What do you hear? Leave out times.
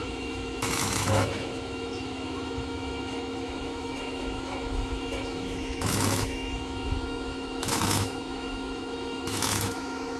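Stick (arc) welder tack-welding a steel square-tube gate frame.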